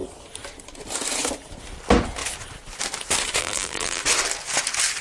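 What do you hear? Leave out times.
Parchment paper being crinkled, torn and handled in stretches of rustling.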